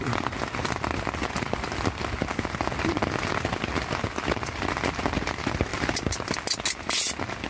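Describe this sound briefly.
Heavy storm rain falling steadily on a tent's flysheet, heard from inside the tent.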